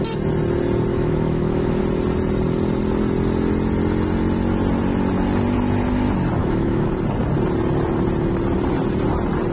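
CrossFire RM 250 dirt bike's single-cylinder four-stroke engine running under way, with its exhaust dB killer still fitted. The engine note falls slowly, dips about six seconds in, then holds steady. Wind buffets the phone microphone throughout.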